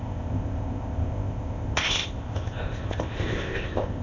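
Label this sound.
handling noise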